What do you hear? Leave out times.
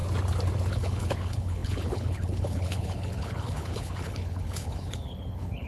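Outdoor ambience: a steady low rumble with a few faint, short, high bird chirps and light scattered clicks.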